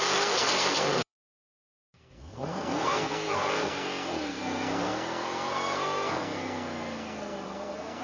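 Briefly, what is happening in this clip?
2018 Dodge Challenger SRT Demon's supercharged 6.2-litre V8 in a string of short clips separated by brief silent cuts.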